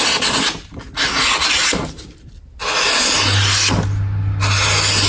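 A freshly sharpened Victorinox pocket knife blade slicing thin strips off a sheet of printer paper: four slicing strokes with short pauses between them, the paper rustling in the hand. This is a test of the newly reground edge, which peels the paper cleanly. A low steady hum comes in about three and a half seconds in.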